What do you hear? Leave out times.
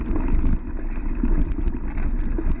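Mountain bike rolling fast over a dirt forest trail, heard through a GoPro: a steady low rumble of tyres and wind on the microphone, with frequent rattles and knocks from the bike jolting over bumps.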